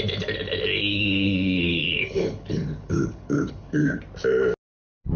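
A man's voice making a long, low, wordless vocal sound, then a string of about six short choppy syllables, imitating a hand-drawn sound wave. The voice cuts off abruptly about four and a half seconds in, and a brief short sound follows near the end.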